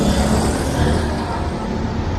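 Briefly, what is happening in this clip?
City street traffic: motor vehicles driving past.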